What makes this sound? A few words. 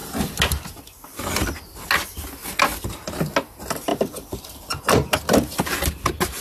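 plastic clip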